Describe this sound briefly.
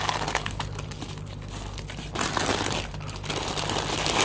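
Crinkling and rustling with many small clicks as small fishing-reel parts are handled, swelling louder a few times, over a steady low hum.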